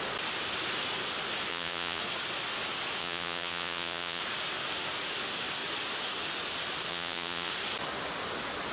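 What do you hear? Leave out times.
Tomara Waterfall's water pouring in many strands down a rock face in heavy flow: a steady rush of falling water.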